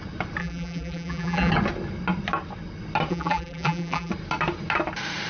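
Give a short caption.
Cleaver chopping enoki mushrooms and zucchini on a wooden cutting board.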